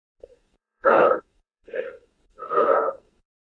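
A woman breathing hard from exertion while exercising: a loud breath out about half a second in, then softer breaths roughly once a second.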